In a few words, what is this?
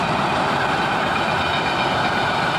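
freight train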